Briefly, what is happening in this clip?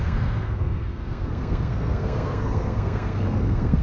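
A scooter being ridden through city traffic: its small engine running steadily, with wind buffeting the microphone and the noise of surrounding cars and scooters.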